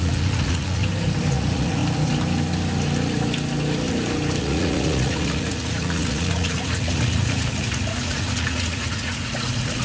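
Koi pond water splashing and bubbling where an inflow pours onto a foamy surface, with a steady low motor hum underneath.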